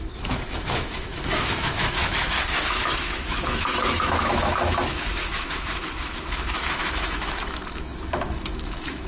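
A cloth sack is handled and shaken, and dry grain patters and rattles from it into a metal pot. The run of small clicks is thickest in the first half and thins out later.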